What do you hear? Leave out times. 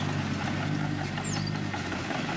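Hino dump truck's diesel engine running steadily at low speed.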